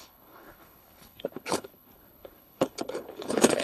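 Metal hand wrenches clinking and jangling together as they are picked up. There are a few sharp clinks about one and a half seconds in, then a busier run of clinks near the end, which is the loudest part.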